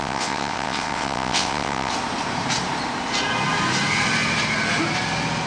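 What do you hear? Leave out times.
Fire engine's diesel engine running amid street traffic.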